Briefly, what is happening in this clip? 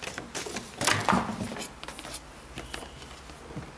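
Hands handling a cardboard shoebox and a white cloth: scattered rustles, scrapes and light knocks.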